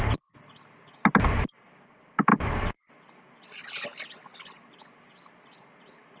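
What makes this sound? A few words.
chirp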